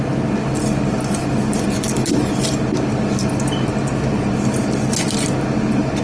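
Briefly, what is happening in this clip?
Kitchen knife cutting through the heads of raw mackerel on a plastic cutting board: wet squishing and scraping.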